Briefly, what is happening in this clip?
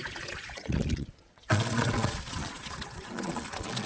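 Water running from a garden hose into plastic barrels and 5-gallon buckets, splashing as they fill, broken by a few abrupt cuts.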